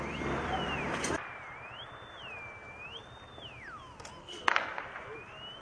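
Mine detector's warbling tone, rising and falling in pitch about once a second as it is swept over rubble. A loud rough noise stops abruptly before one and a half seconds in, and there is a sharp click about four and a half seconds in.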